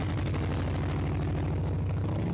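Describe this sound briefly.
Victory 92-cubic-inch V-twin engine running loudly just after its first start following a rebuild, with its throttle body open and no air cleaner fitted.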